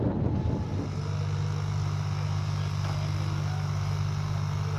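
Wind buffeting the microphone, then about a second in a giant-scale model aircraft's engine idling steadily on the ground.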